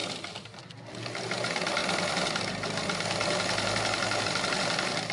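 Pfaff 31 sewing machine stitching through denim. After a few clicks it picks up speed about one and a half seconds in, then runs at a steady, rapid stitch.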